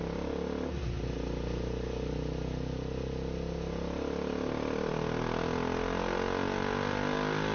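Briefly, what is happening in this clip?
KTM 390 single-cylinder engine breathing through an aftermarket Akrapovic exhaust on a dynamometer run. It holds a steady pitch with a few brief dips.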